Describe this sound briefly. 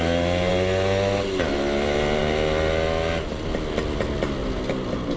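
Yamaha RX135's modified two-stroke single-cylinder engine pulling hard.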